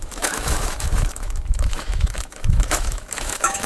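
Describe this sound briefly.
A plastic bag of dry fishing groundbait crinkling and rustling as it is handled, with irregular crackling.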